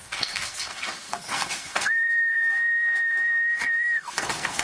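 One long whistle from the dog's handler, held at one steady pitch for about two seconds in the middle and dropping at the very end, a command to the working dog. Before and after it come knocks and scuffling from the sheep and dog moving in the steel race.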